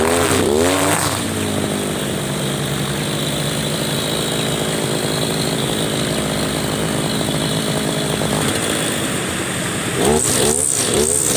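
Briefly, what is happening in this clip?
Husqvarna 542RBS 42 cc two-stroke backpack brush cutter with square nylon trimmer line cutting tall grass.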